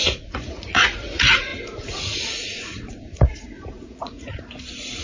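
Wooden chopsticks clicking and tapping against a wooden tray as a heap of chili noodles is stirred and lifted, about four sharp clicks with soft rustling between them.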